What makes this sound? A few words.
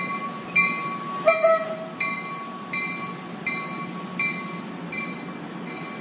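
train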